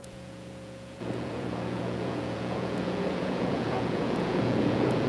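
Steady electrical hum under faint recording hiss, the gap between two recorded broadcast segments; about a second in, a broad hiss comes in and slowly grows louder until a man's voice starts at the very end.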